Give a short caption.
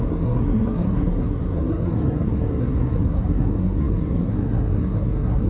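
Steady low rumble of a train running at speed, with a few faint steady hums over it.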